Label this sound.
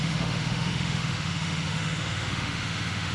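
diesel truck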